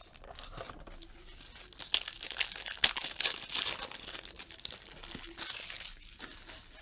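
Clear plastic wrapping crinkling and tearing as it is peeled off a trading card pack by hand; the crackling is densest and loudest in the middle and dies down near the end.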